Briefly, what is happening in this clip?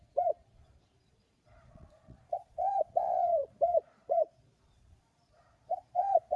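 Spotted dove cooing.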